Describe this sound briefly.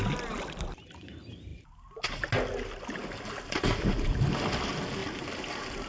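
Shallow river water splashing in repeated bursts as a large fish thrashes at the surface and a boy dives into the water to grab it.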